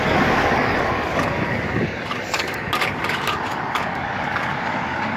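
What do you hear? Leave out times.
Road traffic passing close by.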